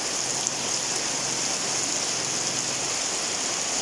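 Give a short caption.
Steady rain falling on garden plants and wet ground, an even, unbroken hiss.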